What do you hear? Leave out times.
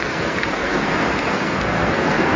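Steady rush of small waves washing over a shallow reef.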